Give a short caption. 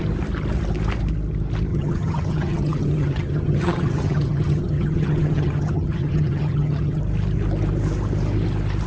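Water rushing and splashing along the hull of a Hunter 356 sailboat under way, with wind buffeting the microphone. A steady low drone runs underneath.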